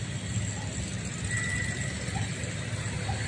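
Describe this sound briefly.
Outdoor city ambience by the water: a steady low rumble.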